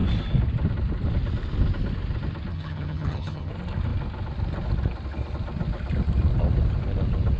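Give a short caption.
Wind buffeting the microphone on a small boat at sea, with a few sharp clicks of fishing tackle being handled.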